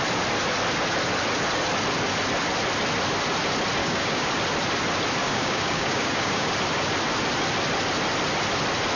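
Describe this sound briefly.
Industrial Jacquard loom running as it weaves a tapestry, heard as a steady, even rush of noise with no separate beats.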